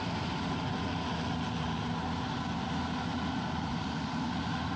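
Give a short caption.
Yanmar 850 rice combine harvester running steadily while it cuts and threshes rice, a dense mechanical drone that keeps going even though the machine is sinking into soft, boggy ground.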